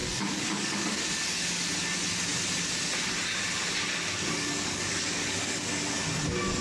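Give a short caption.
Steady forge-shop machinery noise: a loud continuous hiss with low rumble from the hydraulic die forging hammer and its line, broken by a few scattered knocks.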